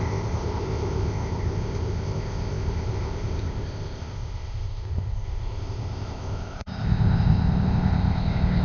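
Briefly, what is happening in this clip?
CAT D7R crawler dozer's diesel engine running hard as the dozer pushes into brush. The engine note sags and recovers a few times.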